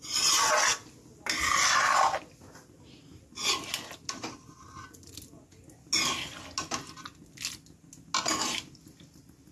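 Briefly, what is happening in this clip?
A metal slotted spoon scraping and stirring curry in a steel kadhai, in several separate strokes with short pauses between.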